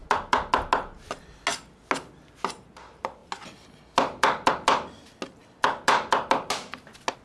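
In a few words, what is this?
cleaver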